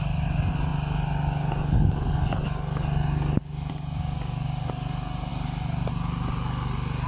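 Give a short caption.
Indistinct voices over a steady low hum, with occasional sharp clicks.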